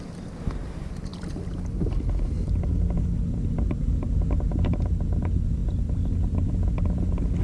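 Wind buffeting the microphone: a low, uneven rumble that grows louder about two seconds in, with faint light clicks over it.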